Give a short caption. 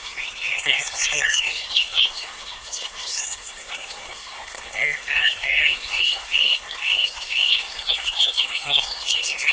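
A chorus of birds chirping and calling: many short, quick chirps overlapping one another, with a few higher calls now and then.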